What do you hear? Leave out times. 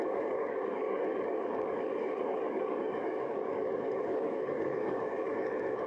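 Large-scale garden-railway model Shay locomotive running right beside the microphone, a loud, steady mechanical running noise from its drive and wheels on the track.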